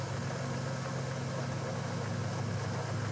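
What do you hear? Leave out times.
A 1x30 belt sander running steadily with a low hum.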